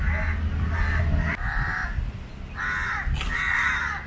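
Crow cawing, about five caws in a row, over a low rumble that fades out about one and a half seconds in.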